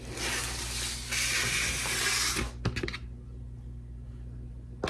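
Soft rustling and tearing as cooked chicken meat is pulled apart by hand, lasting about two and a half seconds. A few light clicks follow, then one sharp knock near the end.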